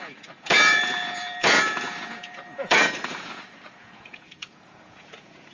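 Three pistol shots about a second apart, each followed by the ringing clang of a hit steel target that hangs on for a second or two. The last shot comes about two and a half seconds in.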